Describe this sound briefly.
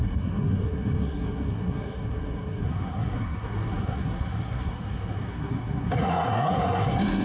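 Steady low rumble of city traffic.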